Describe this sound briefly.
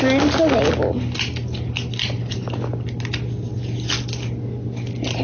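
Crinkling and rustling of things being handled, with short tearing sounds of tape pulled from a roll for labelling belongings, as scattered small clicks and rustles.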